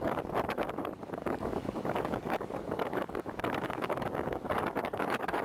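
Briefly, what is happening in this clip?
Steady road and engine noise inside a moving taxi.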